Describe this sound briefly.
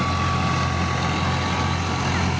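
Tractor-driven wheat thresher running steadily at full work, the tractor engine's low hum under the thresher's dense rushing noise and a thin steady whine, as wheat is fed in.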